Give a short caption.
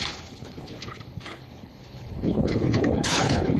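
Wet concrete being worked into wooden stair formwork: rough scraping with many small knocks and clicks.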